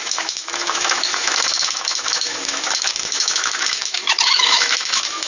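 Socket ratchet clicking rapidly in quick runs as it spins down the nuts on top of the front shock's top mount.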